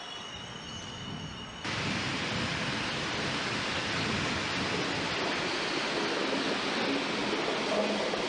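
A train on the station tracks with a high, steady wheel squeal. After a cut about one and a half seconds in, the louder, even rumble of a DB Class 141 electric locomotive and its coaches rolling past close by.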